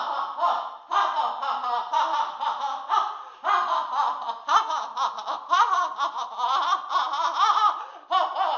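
A person's wordless voice in quick, broken bursts, with short pauses about one, three and a half, and eight seconds in.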